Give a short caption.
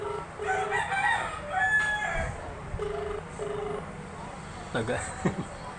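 Telephone ringback tone through a phone's speaker.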